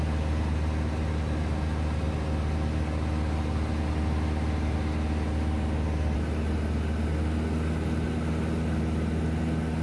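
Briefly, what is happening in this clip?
Cessna 152's four-cylinder Lycoming O-235 engine and propeller droning steadily in cruise, heard from inside the cabin.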